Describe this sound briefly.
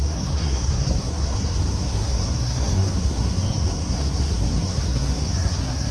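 Short bird calls, about six of them spread out at intervals, over a steady low rumble of outdoor background noise.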